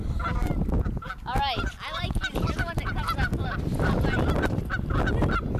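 Canada geese honking over and over, a rapid run of short calls with one louder, bending honk about one and a half seconds in.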